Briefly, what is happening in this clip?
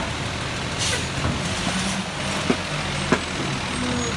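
Peterbilt 320 refuse truck's diesel engine idling as its McNeilus M/A side-loader arm cycles. Plastic carts knock and bang against the arm and hopper a dozen or so times.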